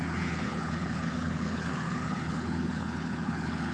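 A vehicle's engine running steadily with a low, even hum, as it tows a trailer of old hay.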